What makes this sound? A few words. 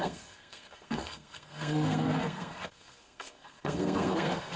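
scraping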